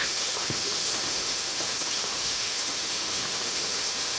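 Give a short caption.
Rain falling, a steady hiss of drops.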